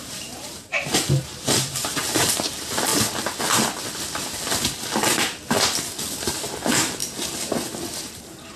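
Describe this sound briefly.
Black bubble wrap and plastic parcel wrapping being cut and pulled open by hand: irregular crinkling and crackling.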